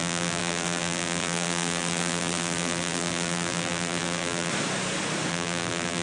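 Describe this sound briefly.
Hangar foam fire-suppression system discharging: foam solution spraying from the floor grate nozzles with a steady rushing hiss and a faint low hum underneath.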